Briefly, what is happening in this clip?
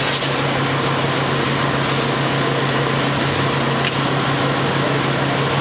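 Fire engine's pump running steadily, a constant low engine drone under an even hiss.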